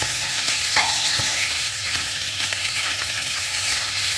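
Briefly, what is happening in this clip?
Bacon rashers sizzling as they fry in hot oil in a nonstick frying pan, with a wooden spatula now and then tapping and scraping the pan in short clicks. A steady low hum runs underneath.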